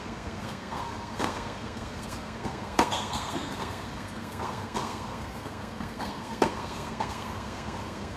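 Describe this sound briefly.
Tennis balls struck with rackets during a doubles rally on an indoor hard court.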